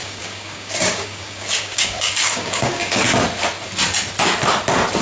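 Gift wrapping paper tearing and crinkling as a present is unwrapped, with irregular crackles and taps from the cardboard gift box being opened.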